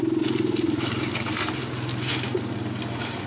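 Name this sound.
bird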